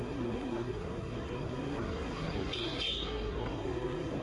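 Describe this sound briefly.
Engine and road noise of a motor vehicle on the move: a steady drone whose engine pitch drifts up and down.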